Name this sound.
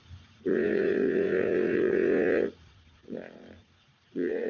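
voice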